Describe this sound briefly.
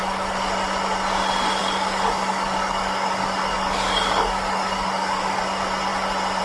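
Electric hot-air blower running steadily, a constant rush of air over an even motor hum, used to heat and soften a refrigerator's rubber door gasket so it straightens out.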